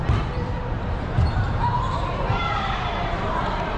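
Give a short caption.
Volleyballs being hit and bouncing on many courts in a large, echoing hall, with players' voices calling and shouting throughout.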